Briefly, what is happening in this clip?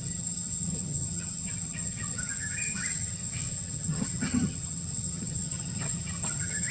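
Outdoor ambience of a steady high-pitched insect drone.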